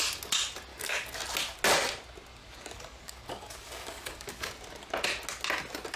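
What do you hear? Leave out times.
Hands struggling with stubborn packaging that won't come open: irregular sharp clicks, cracks and crinkles.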